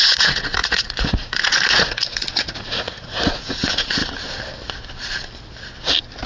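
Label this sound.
booster pack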